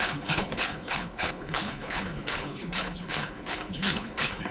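Socket ratchet with a 3/16-inch socket being worked back and forth to back out a mounting bolt, its pawl clicking steadily at about four clicks a second.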